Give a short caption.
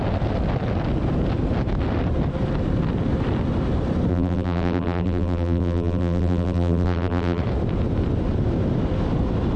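Heavy wind noise buffeting the microphone while riding, over the Yamaha Raptor quad's 1000 cc Yamaha R1 inline-four engine running steadily underneath.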